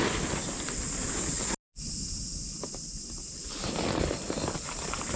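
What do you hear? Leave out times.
Nylon tent fly sheet being pulled and handled.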